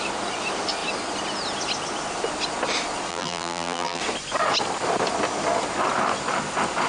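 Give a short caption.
Outdoor bush ambience.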